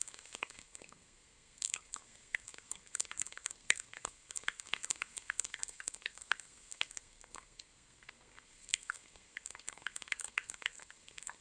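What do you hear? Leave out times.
Wig hair being played with close to the microphone: dense, crackly rustling made of many small irregular clicks, with a few brief lulls.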